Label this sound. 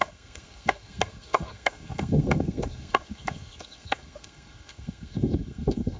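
knife chopping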